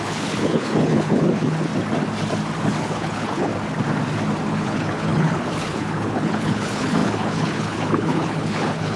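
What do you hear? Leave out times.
A motorboat under way: its engine running with a steady low hum, under wind buffeting the microphone and the splash of choppy water against the hull.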